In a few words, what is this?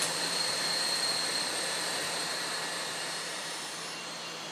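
electric train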